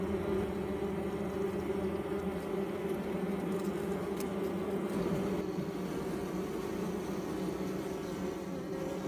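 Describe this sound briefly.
Honey bee colony in a hollow ash trunk buzzing: a dense, steady hum of many bees at once.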